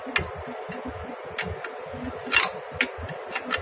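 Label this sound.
spanner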